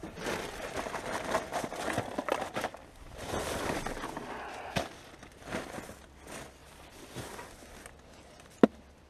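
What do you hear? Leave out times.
Rummaging through rubbish in a dumpster.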